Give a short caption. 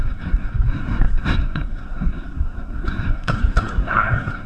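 Irregular sharp clicks, knocks and scuffs from an airsoft player moving through a building with a chest-mounted camera: footsteps on a debris-strewn floor and gear knocking and rubbing close to the microphone, with faint voices in the background.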